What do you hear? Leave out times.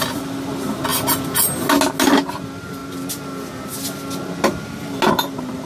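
Steel bars and a steel tube being handled and laid down on a wooden workbench: a series of sharp metallic clinks and knocks.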